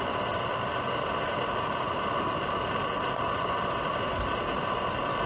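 Steady faint hiss of background noise, with a single small click about three seconds in.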